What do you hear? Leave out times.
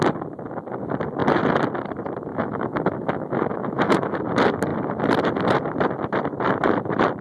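Wind buffeting the microphone outdoors.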